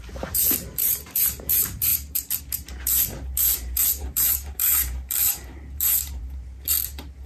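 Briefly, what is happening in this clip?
Hand socket ratchet clicking as the oil pan bolts on a Subaru EJ257 are run down and snugged.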